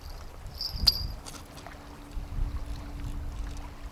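Wind buffeting the microphone on a riverbank. About a second in, a short high whizz ends in a sharp click as a spinning rod is cast, followed by a faint steady whir of the spinning reel being wound in.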